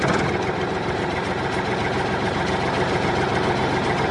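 Steady engine-like running sound for a toy tractor: an even, unchanging mechanical running with fine rapid ticking and no rise or fall in pitch.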